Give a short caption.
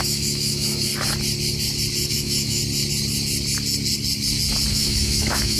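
Crickets chirping steadily in a fast, even, high-pitched pulse.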